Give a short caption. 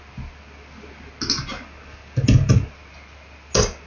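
Computer keyboard keystrokes typing a short word in a few quick strokes.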